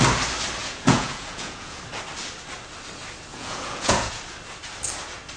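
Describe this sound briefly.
Boxing sparring.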